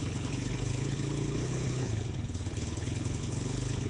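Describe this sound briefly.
Vitacci Pentora 250 ATV's single-cylinder four-stroke engine warming up.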